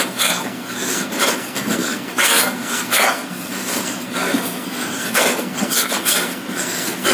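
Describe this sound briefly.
Shadow boxing.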